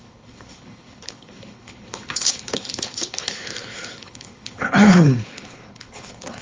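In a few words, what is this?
foil wrapper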